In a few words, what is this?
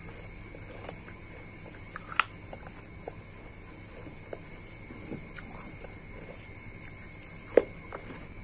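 slate pencil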